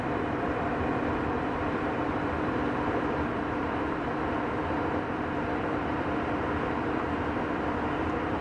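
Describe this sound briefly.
Steady diesel drone from a standing train: the WDP4D diesel locomotive and the LHB generator car's diesel generator sets running at a constant pitch, with no wheel noise.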